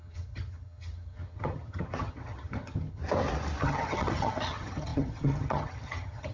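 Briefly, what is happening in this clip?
Cardboard packaging rustling and scraping, with scattered knocks and clacks of hard plastic parts being handled, as a battery chainsaw and its parts are taken out of the box.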